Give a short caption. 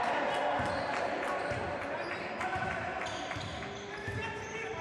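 Basketball bouncing on a hardwood court, with players calling out, echoing in a large gym.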